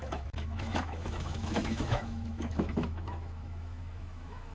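Soil and broken brick rubble clattering into a dump truck's bed as an excavator bucket unloads, with a string of sharp knocks through the first three seconds. A diesel engine hums steadily underneath.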